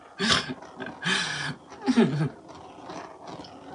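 A woman laughing in three short, breathy bursts with a wavering pitch.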